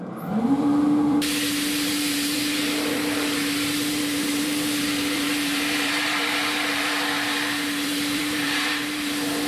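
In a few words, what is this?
paintbrush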